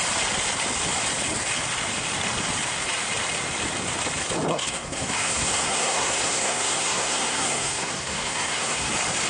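Telemark skis hissing and scraping over groomed snow during a descent, mixed with wind rushing over the helmet camera's microphone. The hiss is loud and steady, with a brief break about halfway through, as between turns.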